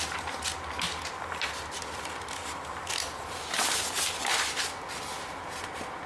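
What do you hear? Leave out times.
Paper operating-manual booklet being handled and its pages leafed through: short crisp rustles and flicks of paper, many in quick succession.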